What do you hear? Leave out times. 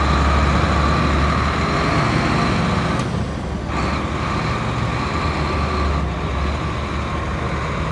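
1995 Ford LN8000 dump truck's engine running as the truck drives off, growing fainter as it pulls away.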